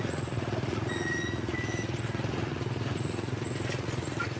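A steady low engine hum, like a motor running nearby, with a few faint, short high chirps over it.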